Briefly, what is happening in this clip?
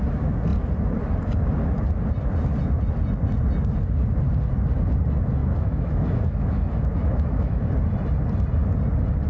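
Kīlauea lava fountain erupting.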